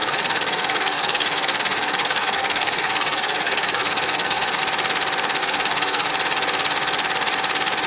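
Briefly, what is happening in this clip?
Steady mechanical whirr of a cine film projector running, with a constant hum held at one pitch and no change in level.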